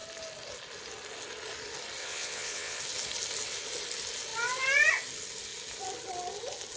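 Hot ghee sizzling in a clay pot as wet blanched spinach is dropped by hand onto the fried potatoes and masala; the sizzle swells over the first couple of seconds, then holds steady. A brief rising cry cuts in about five seconds in and is the loudest sound.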